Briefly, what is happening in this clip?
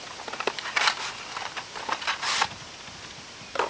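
Handling and opening a small product box for a pair of fishing pliers: light clicks and rustles of the packaging.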